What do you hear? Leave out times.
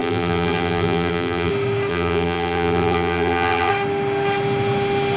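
CNC router spindle running at speed, its steady whine of several held tones over a rough cutting noise as the bit engraves letters into a fibreboard sheet.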